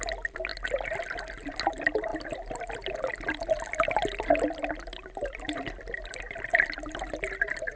Handmade "stick" contact microphone on the wooden remains of abandoned watermill
Utenos rajono savivaldybė, Utenos apskritis, Lietuva, 5 July 2022, 15:05